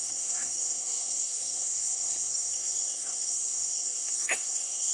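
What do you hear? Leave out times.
A steady, high-pitched insect drone.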